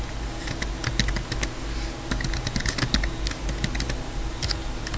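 Typing on a computer keyboard: quick, uneven runs of keystrokes with short pauses.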